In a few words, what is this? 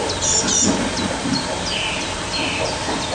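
bird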